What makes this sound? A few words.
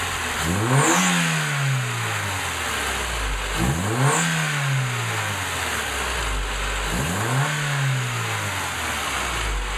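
car engine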